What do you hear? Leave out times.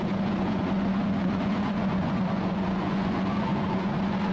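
Engines of several saloon stock cars lapping the oval, blending into one loud, steady drone.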